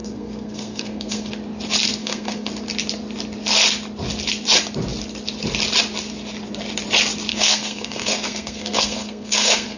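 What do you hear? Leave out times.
Paper wrappers of ice cream sandwiches being torn open and crinkled by hand, in irregular clusters of crackling and rustling, over a steady low hum.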